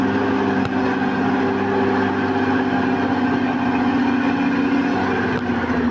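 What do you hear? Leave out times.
Caterpillar D6R XL bulldozer's diesel engine running hard while the dozer works earth.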